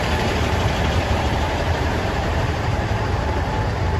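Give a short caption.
Diesel railcar engine idling at the terminus platform, a steady low rumble.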